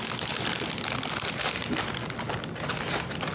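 Plastic Ziploc bag crinkling as its zipper seal is pressed shut, with a run of small clicks and crackles and one louder crackle about one and a half seconds in.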